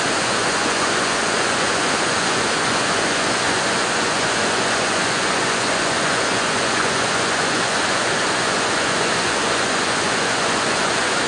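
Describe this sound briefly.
Waterfall pouring down a rock face: a loud, steady rush of water that does not change.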